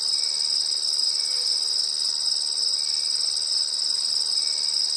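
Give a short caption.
Steady, unbroken high-pitched trilling of a cricket chorus.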